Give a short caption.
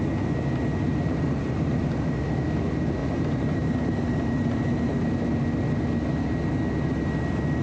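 1977 Chevrolet Corvette's V8 running steadily under way, heard from inside the car together with road noise.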